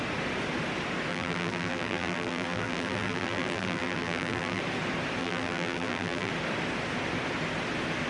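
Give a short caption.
Steady rushing noise with a faint low hum beneath it, unchanging throughout.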